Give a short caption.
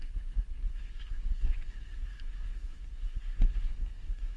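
A person's footfalls crunching on packed snow, with a steady low rumble of wind and motion on an action camera's microphone.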